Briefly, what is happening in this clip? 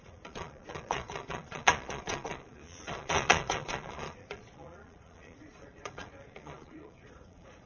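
A wooden spoon stirring and breaking up browning ground beef in a nonstick skillet, clicking and scraping against the pan in quick irregular taps.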